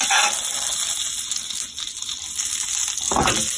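Butter sizzling around sausages frying in a pan as the hot butter is spooned over them (basting), with a couple of sharp clicks of a metal spoon against the pan.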